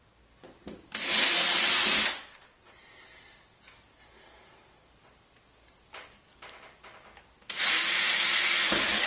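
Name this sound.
power drill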